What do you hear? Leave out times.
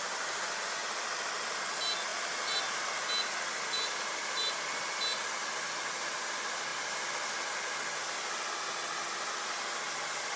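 Combine harvester running steadily, engine and threshing machinery making a constant loud noise.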